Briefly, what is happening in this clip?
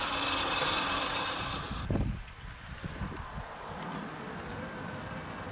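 Electric motors and gear drivetrains of 1/10-scale RC crawler trucks whining as they tow trailers.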